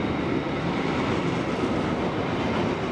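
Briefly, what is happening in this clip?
Freight train of covered sliding-wall wagons rolling past, a steady loud rumble of steel wheels on rail with repeated clacking over the rail joints.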